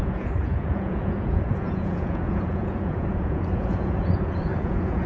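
Steady outdoor ambience dominated by a low rumble.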